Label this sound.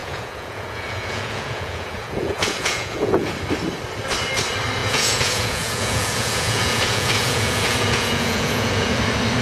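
train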